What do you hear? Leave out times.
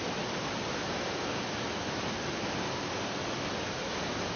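Steady rushing hiss of water from a small waterfall and stream.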